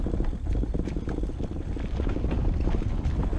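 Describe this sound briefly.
Wind buffeting the camera microphone as a Vector Typhoon-Light electric mountain bike rolls along a dirt and gravel trail, a steady low rumble of tyres on the ground with scattered ticks and rattles from the bike over bumps.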